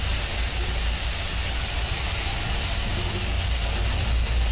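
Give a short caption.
Marinated chicken drumsticks sizzling in hot oil in a cast-iron pan as they are laid in to shallow-fry: a steady, even hiss.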